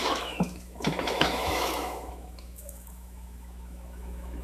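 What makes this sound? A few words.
room noise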